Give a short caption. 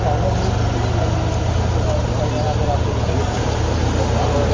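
Motor vehicle engine running steadily at low revs, with scattered voices of people around it.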